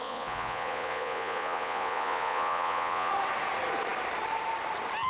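Spectators applauding, a steady wash of clapping, with a long, held shout near the end: a kendo fencer's kiai as the bout opens.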